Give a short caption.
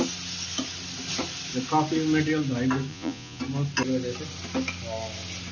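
Onion, tomato and spice masala for poha frying with a steady sizzle in a pan.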